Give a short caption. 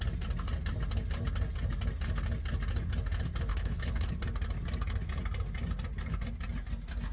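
Rat rod pickup's engine running at a steady idle, with a rapid, even pulsing from its exhaust.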